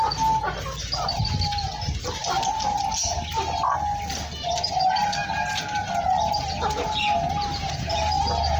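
Chickens calling in a poultry pen: a steady, wavering call with faint rapid chirps above it, and one sharp click about three seconds in.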